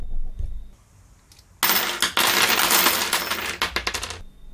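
Two heavy knocks at the start, then, from about one and a half seconds in, a dense clatter of small steel rivet mandrels spilling and jingling onto the bench for about two and a half seconds, ending abruptly.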